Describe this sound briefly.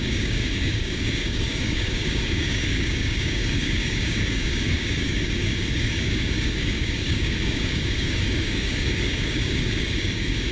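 Steady wind rush over the microphone, mixed with engine and road noise from a SYM GTS 250 scooter cruising along an open road.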